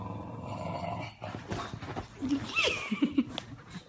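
English bulldog vocalising: about a second and a half of steady rough, breathy noise, then a run of short grunts and higher calls that bend in pitch in the last two seconds.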